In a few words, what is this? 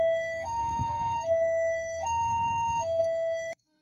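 train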